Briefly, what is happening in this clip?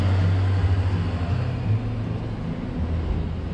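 Street traffic noise, with a motor vehicle's engine running as a steady low hum under the general din of the road.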